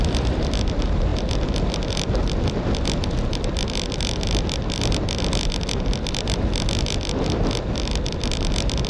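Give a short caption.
Loud wind rush over the microphone of a camera on a road bike descending at about 50 km/h, with many sharp clicks and rattles.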